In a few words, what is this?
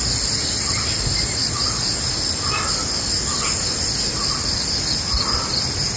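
crickets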